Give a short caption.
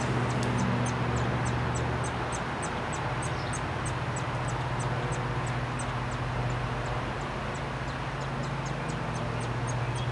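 Outdoor ambience.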